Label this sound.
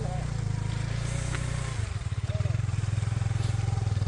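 motorcycle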